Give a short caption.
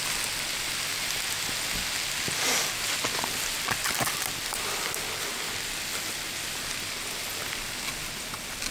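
Sliced vegetables frying in a skillet over a campfire: a steady sizzle.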